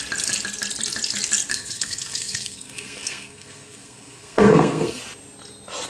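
Red wine poured from a bottle into a simmering stew in a cast-iron Dutch oven, a steady pour lasting about three and a half seconds. About four seconds in, a single sharp knock.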